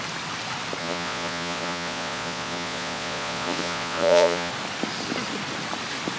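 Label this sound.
river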